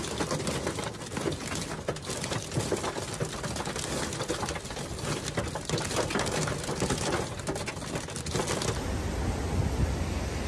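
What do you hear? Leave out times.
Tornado-force wind and heavy rain buffeting a phone microphone, with rapid rattles and hits of rain and flying debris.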